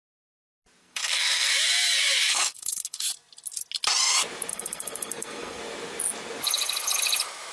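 A quick run of plumbing-work sounds. It opens with a loud rushing hiss, then comes a cluster of clicks and knocks and a fast run of short ticks. Near the end there are repeated hacksaw strokes on copper pipe.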